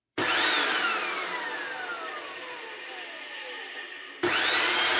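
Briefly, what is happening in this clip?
Hoover Turbopower vacuum cleaner motor run bare in its opened housing during a bearing service.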